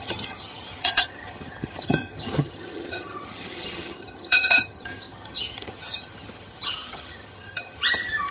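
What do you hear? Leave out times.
Ceramic bowls and metal spoons clinking at the table.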